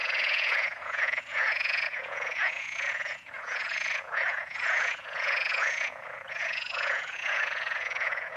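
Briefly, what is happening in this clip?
A chorus of Perez's frogs (Iberian water frogs) calling, many calls overlapping without a break.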